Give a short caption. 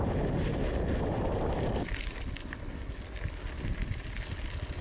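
Wind buffeting an action camera's microphone while riding a mountain bike on a dirt road, a steady rumbling noise.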